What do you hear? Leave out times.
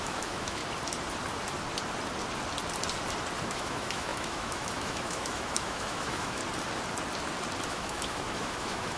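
Steady rain falling: a constant even hiss with scattered sharp drop ticks.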